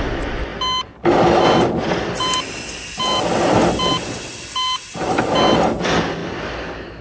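Hospital heart monitor beeping in short high beeps every second or so, over a rushing background noise that swells and drops.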